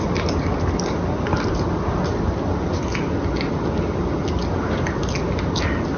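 A small dog chewing and licking soft cake off a plate: faint, irregular little clicks and smacks.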